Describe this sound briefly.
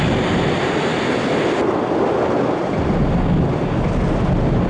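Wind buffeting the microphone on a ferry's open deck: a steady rushing noise with gusty low rumbles, its character shifting abruptly a few times.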